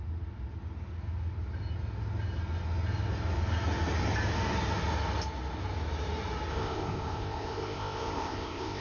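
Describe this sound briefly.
Train passing close by.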